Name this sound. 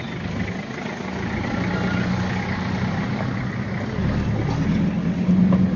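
van engine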